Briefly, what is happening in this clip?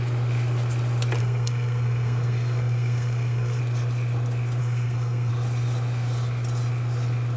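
Steady low hum from the powered-up Sony TC-200 reel-to-reel tape deck.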